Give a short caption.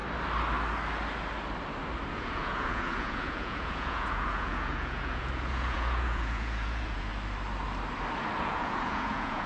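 Outdoor ambience with road traffic.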